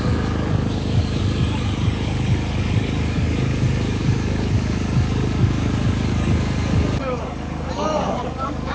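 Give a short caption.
People's voices over a loud, steady low rumble.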